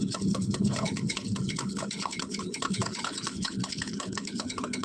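Wire balloon whisk beating yogurt and sugar in a bowl, its wires clicking rapidly and evenly against the bowl.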